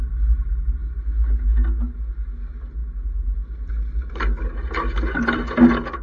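Nissan X-Trail T30 driving along a rough track with a steady low rumble. For about two seconds near the end, gorse branches scrape and rattle along the side of the vehicle.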